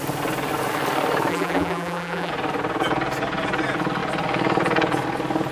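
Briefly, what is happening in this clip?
A loud, steady engine drone with a slowly wavering pitch.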